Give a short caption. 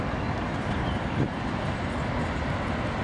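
Steady road traffic noise from cars passing on a city street.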